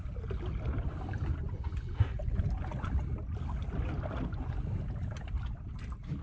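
Water slapping and lapping against the hull of a small drifting boat, with wind rumbling on the microphone and a few faint scattered ticks.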